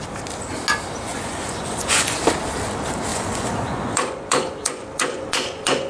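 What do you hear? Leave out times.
Copper hammer knocking the greased shock absorber mounting shaft through the wishbone of a Jaguar E-type's rear suspension.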